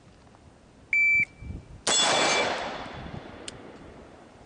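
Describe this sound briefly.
Shot timer's start beep.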